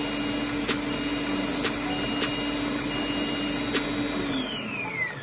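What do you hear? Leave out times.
ThermoCook Pro M 2.0 thermo-cooker motor blending a curry sauce at full speed (speed 8): a steady whir with a few sharp ticks and a faint intermittent beep as the timer nears zero.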